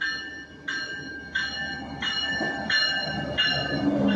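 A warning bell rings in steady, even strokes, about three every two seconds, as a Stadler GTW diesel light-rail train pulls into the platform. The bell stops near the end while the rumble of the arriving train grows louder.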